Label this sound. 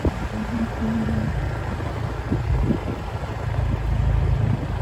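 wind noise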